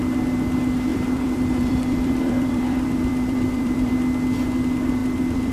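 Steady low-pitched hum over a faint even hiss.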